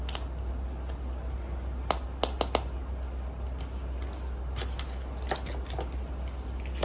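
Light clicks and taps of a small plastic toy plate and a sticker sheet being handled, with a quick run of four clicks about two seconds in and scattered single clicks later. A steady low hum and a faint high whine run underneath.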